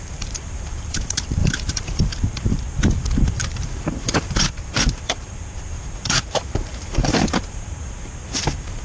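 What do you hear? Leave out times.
Irregular metallic clinks, taps and knocks of tools and small parts being handled on a metal workbench while an automatic transmission is taken apart, some louder clacks in clusters.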